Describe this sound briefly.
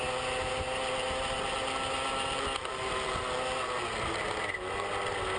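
Motorbike engine running under way, its pitch climbing and dropping back several times as the rider speeds up and eases off.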